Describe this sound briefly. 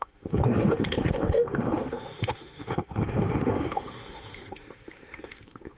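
Scuba regulator exhaust heard underwater.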